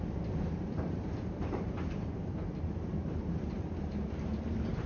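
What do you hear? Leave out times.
1947 St. Louis Car Co. PCC streetcar running along its track, heard from inside the car: a steady rumble of wheels and running gear with scattered clicks and clacks from the rails.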